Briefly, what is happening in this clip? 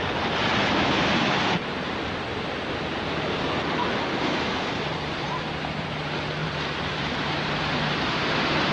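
Ocean surf washing in, a steady rushing that swells and fades.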